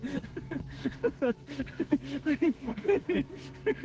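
Indistinct talking: a voice's quick syllables continue throughout, over a steady low hum.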